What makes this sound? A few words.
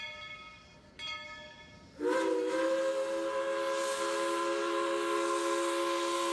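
steam locomotive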